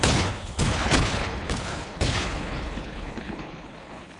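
A rapid series of explosions from incoming shelling, about five blasts in the first two and a half seconds, each with a deep rumble. The rumble then fades away.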